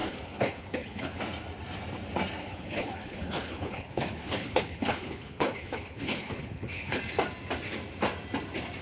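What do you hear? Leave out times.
Passenger train coaches rolling past close by, with a steady rumble and a continual irregular clatter of wheel clicks over the rail joints.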